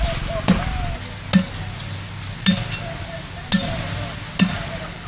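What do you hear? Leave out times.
A heavy knife chopping chicken feet on a wooden block.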